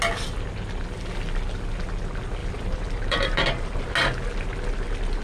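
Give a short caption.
Curry bubbling and sizzling in a metal wok as a metal spatula stirs it.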